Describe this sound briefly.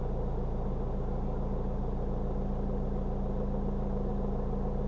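A steady, unchanging low mechanical hum made of several even tones.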